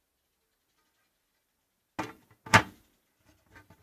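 Silence for about two seconds, then handling noise and one loud clank as the metal lid is put onto a steam wax melter, followed by a few faint clicks.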